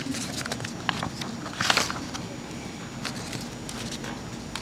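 Scattered footsteps, shuffling and small knocks from people moving in a gymnasium crowd, with a brief louder noise about two seconds in.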